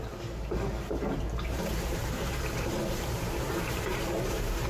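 Tomato paste and onions frying in oil in a pot, sizzling while a wooden spoon scrapes and knocks against the pot as it is stirred. The sizzle grows stronger about two seconds in. The paste is being fried down until its water cooks off and the oil separates.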